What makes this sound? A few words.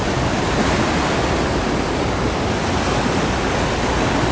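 wind and water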